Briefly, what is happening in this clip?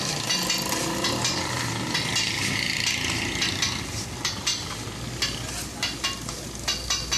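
A flat metal spatula chops and scrapes egg and shami kabab mix on a large flat steel tawa griddle over a steady sizzle of frying.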